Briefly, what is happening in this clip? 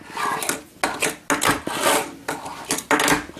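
Tech Deck fingerboard clicking and clacking on a wooden surface: the tail popping, the board flipping and landing, with wheel rattle.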